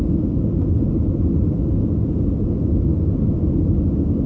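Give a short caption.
Airliner cabin noise: a steady, loud low rumble from the engines and airflow, heard from a window seat in flight.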